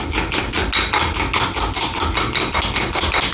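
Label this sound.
beating eggs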